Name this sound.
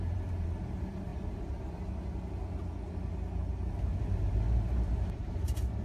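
car engine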